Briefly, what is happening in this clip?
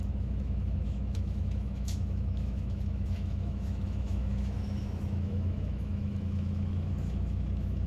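MAZ-203 city bus engine droning steadily at cruise, with road noise, heard from inside the passenger cabin.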